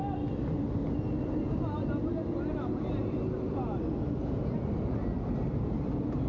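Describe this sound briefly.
Busy market street ambience: many voices chattering in the background over running vehicle traffic.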